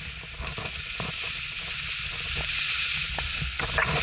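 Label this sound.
skis on snow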